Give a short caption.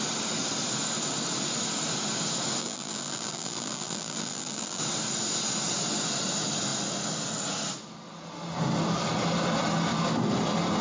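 L&YR Aspinall Class 27 0-6-0 steam locomotive standing with steam hissing loudly and steadily.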